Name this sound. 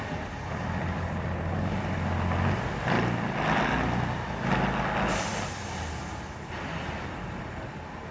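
truck engine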